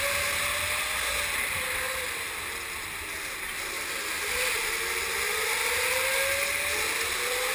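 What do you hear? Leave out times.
Go-kart motor whining, its pitch rising and falling over and over as the kart speeds up on the straights and slows for the corners, over a low wind rumble on the on-board microphone.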